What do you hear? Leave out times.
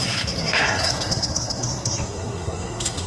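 Outdoor ambience of a steady high insect whine.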